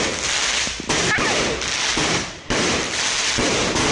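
Ground fountain firework spraying sparks, a loud, dense crackle that starts abruptly and surges anew about a second in and again just before three seconds.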